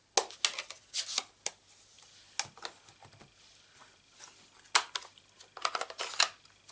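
Plastic Stampin' Up Classic ink pads having their hinged lids flipped open and set down on the table: a string of sharp, uneven plastic clicks and clacks.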